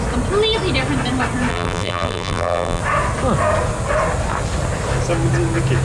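Several dogs barking and yipping in many short bursts.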